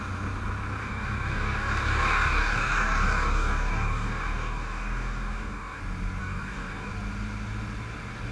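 An old open-bed truck driving past close by: its engine and tyre noise swell to a peak about one and a half to three and a half seconds in, then fade as it moves away. Other road traffic runs on steadily under it.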